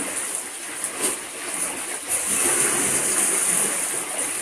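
Small waves washing and lapping at the water's edge, a steady wash of water noise.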